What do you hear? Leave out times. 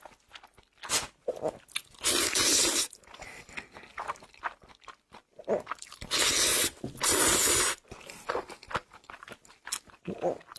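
Close-miked eating: wet chewing and smacking with many short crunches and bites. Several louder, drawn-out slurps come from black bean noodles being sucked in.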